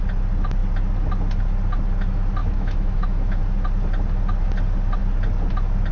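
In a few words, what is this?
truck engine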